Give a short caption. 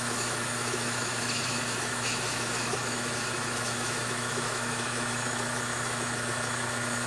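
A small 6-inch metal lathe running with a steady motor hum while a cutting tool takes a light cut on a spinning brass clock barrel.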